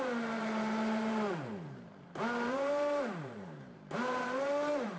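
Vitamix 5200 blender motor pulsed in short bursts: it runs, spins down with a falling whine about one and a half seconds in, then starts twice more for about a second each, winding down after each. The large raw pumpkin chunks are too big for it, and it struggles without catching.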